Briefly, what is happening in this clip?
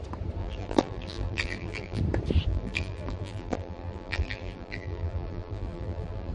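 Tennis rally on an outdoor hard court.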